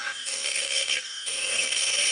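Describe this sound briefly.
Bowl gouge cutting the rim of a large, kiln-dried pecan bowl spinning on a wood lathe, truing it up. The cuts come in bursts with short breaks between them, over a steady tone from the running lathe.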